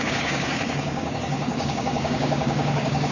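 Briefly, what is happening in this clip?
Vacuum brick-bag packing machine running.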